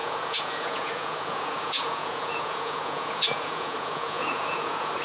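Japanese bush warbler giving its short, dry 'chat' call note three times, about a second and a half apart, over a steady faint background drone.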